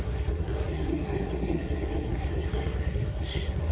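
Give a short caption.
Vehicle engine idling, a steady low rumble.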